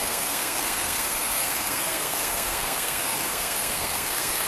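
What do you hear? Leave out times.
Heavy rain falling steadily onto puddled, waterlogged ground, an unbroken hiss.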